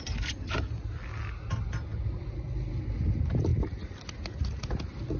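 Scorpionfish flopping on a boat's composite deck, a scattering of light taps and slaps over a steady low rumble.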